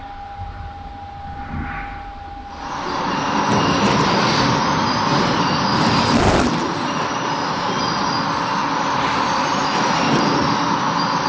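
Steady machinery noise of a sawmill log line, with conveyors and chains running, starting suddenly about two and a half seconds in after a quiet steady hum. There is one brief louder burst about six and a half seconds in.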